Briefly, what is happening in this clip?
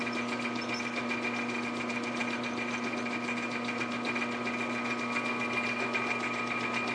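Metal lathe running steadily at speed, a steady motor-and-drive hum with a constant whine, while a twist drill in the tailstock chuck bores into a spinning brass part.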